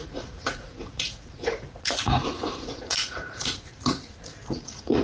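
Crisp puffed rice (muri) crunching as it is chewed, in short, irregular crackles.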